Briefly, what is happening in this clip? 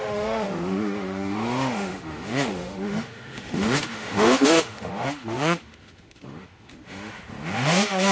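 Dirt bike engines revving in repeated throttle bursts, the pitch rising and falling with each blip.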